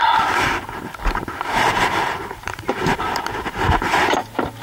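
Footsteps crunching in snow with rustling, in irregular bursts, and a few sharp clicks.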